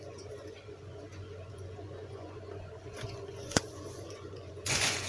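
Plastic carrier bag crinkling as cats play inside it and paw at it: faint for most of the time, with one sharp click about three and a half seconds in and a louder burst of crinkling near the end.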